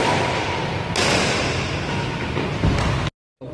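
Badminton rackets hitting a shuttlecock in a rally: two sharp hits about a second apart, each ringing out in a large hall, with fainter knocks after them. The sound cuts out abruptly for a moment shortly before the end.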